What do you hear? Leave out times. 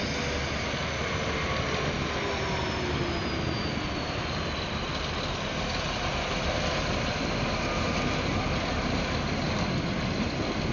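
Big farm tractor hauling a four-axle Balzer 12000 manure tanker drives past on a gravel road.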